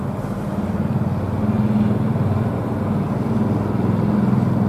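Diesel engine of a JNR DE10 diesel-hydraulic locomotive running as the locomotive moves slowly, a steady low drone that grows slightly louder about two seconds in.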